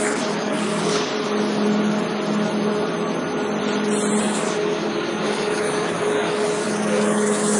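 Brick-making machinery (clay extruder, mixer and belt conveyors) running: a loud, steady mechanical drone with a constant low hum.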